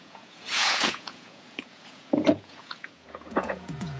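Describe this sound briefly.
Small clicks and rustles of an angler handling a rod, reel and waterproof jacket.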